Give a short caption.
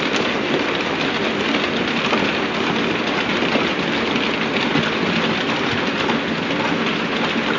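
Model trains running on a layout: a steady, dense rattle of metal wheels on the track, with many small clicks as they pass over rail joints and pointwork.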